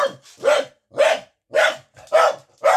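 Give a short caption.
Corgi puppy barking at visitors: sharp, high barks in quick runs of several at a time, around thirty in all, with two short pauses.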